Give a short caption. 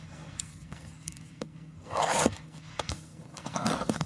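Plastic shrink wrap on a sealed trading-card box being picked at and torn by hand: small crinkles and clicks.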